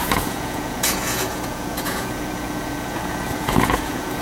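Thick glossy pages of a hardcover book being handled and turned: a sharp tap about a third of a second in, then several brief paper rustles.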